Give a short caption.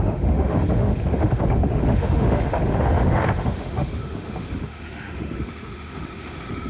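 Farmtrac 60 tractor's diesel engine working steadily under load as it pulls a harrow, heard from a distance as a steady drone.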